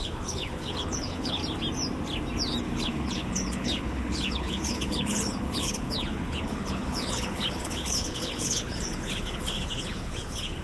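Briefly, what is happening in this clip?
Small songbirds chirping in a quick, continuous stream of short, high, falling notes, several birds at once. Under them is a steady low city rumble.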